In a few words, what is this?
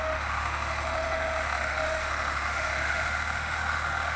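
tractor engine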